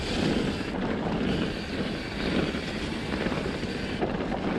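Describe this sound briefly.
Mountain bike rolling fast down a loose gravel and stone trail: steady rumbling tyre noise mixed with wind rushing over the microphone, rising and falling with the terrain.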